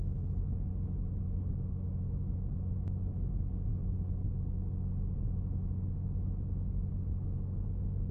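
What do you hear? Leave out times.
A vehicle driving at highway speed, heard from inside the cabin: a loud, steady low rumble of engine and road noise.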